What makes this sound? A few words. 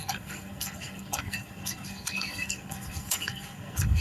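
street ambience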